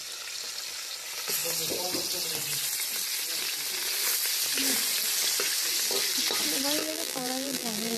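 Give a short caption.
Tilapia pieces frying in oil in an aluminium wok, with a steady sizzle. A metal spatula stirs and scrapes against the pan, with a few sharp clinks.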